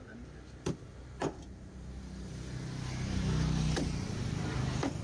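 A large knife chopping through a whole fish onto a wooden log chopping block: five sharp strikes at uneven intervals. A passing vehicle's engine rises in the background, loudest about four seconds in.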